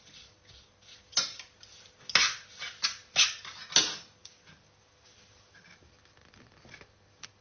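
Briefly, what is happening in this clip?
A metal spoon clinking and scraping against a stainless steel saucepan while stirring chopped strawberries and sugar.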